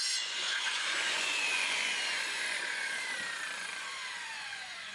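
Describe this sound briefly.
A handheld electric power tool running steadily as it cuts.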